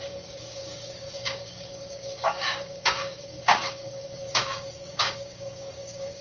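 A cooking utensil knocking and scraping against a pan on the stove: about six short, sharp clicks spread over a few seconds, over a faint steady hum.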